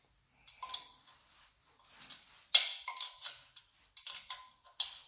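A steel open-end spanner and screwdriver clinking against the valve adjusting screw and locknut on the rocker arm of a Steyr Puch two-cylinder engine while the valve clearance is set. The clicks are scattered, some ringing briefly, and the sharpest clink comes about two and a half seconds in.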